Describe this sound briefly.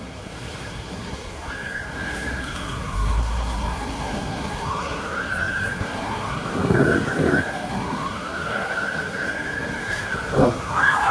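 Emergency vehicle sirens wailing, each rising and falling slowly, with more than one sounding at once in places.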